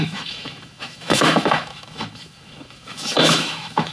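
Cardboard board books on a shelf being tilted forward and let fall back, knocking against each other and the shelf: a cluster of knocks about one and a half seconds in, another around three and a half seconds, then a short tap.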